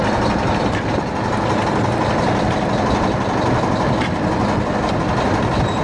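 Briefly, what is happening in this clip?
Fishing boat's engine running steadily with a constant hum, with occasional knocks and clatter while the net is hauled aboard.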